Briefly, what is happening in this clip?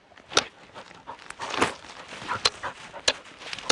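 Dog wearing a harness camera moving through forest brush: rustling and panting right at the microphone.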